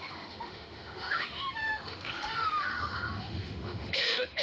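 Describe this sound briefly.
Steady running rumble of a passenger train heard from inside the carriage.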